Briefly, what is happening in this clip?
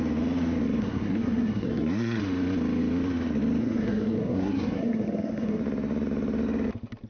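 KTM dirt bike engine riding snowy single track.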